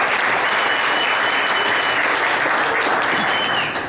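Audience applauding, with a high held whistle twice, the clapping dying away near the end.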